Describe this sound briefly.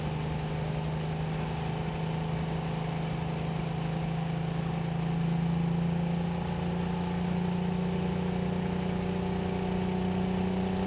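Diesel engine of a Dodge Ram pulling truck held at high revs at the line, a steady drone under a high whine that climbs slowly in pitch.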